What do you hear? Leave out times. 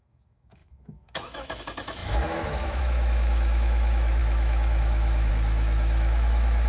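Lexus IS 350's 3.5-litre V6 being started with its new aftermarket intake tube fitted.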